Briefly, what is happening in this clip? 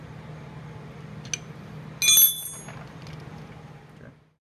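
Light metallic clicks of nuts and hardware being worked by hand on a coilover's steel camber plate.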